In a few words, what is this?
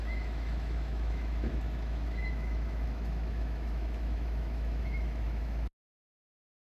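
traffic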